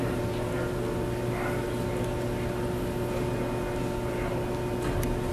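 Steady electrical mains hum with a faint, distant man's voice asking a question off-mic.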